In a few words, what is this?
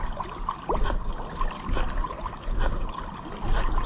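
river water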